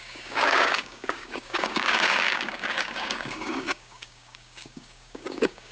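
Plastic treat bag crinkling and rustling in two bursts, with smaller crackles and a sharp click near the end.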